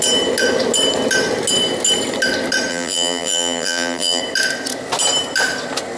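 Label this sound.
wok utensils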